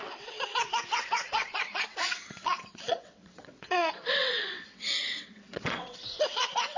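Baby laughing in quick runs of short giggles, with a breathy, squealing stretch in the middle and a short click about five and a half seconds in.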